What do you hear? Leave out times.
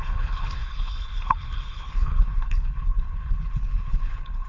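Low, steady rumble of moving water, muffled as if heard through an underwater camera housing, with a few small clicks and taps.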